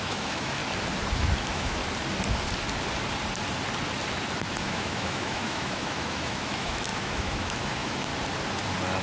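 A steady, even hiss of falling water, with scattered light ticks. The loudest is a single sharp click about four and a half seconds in.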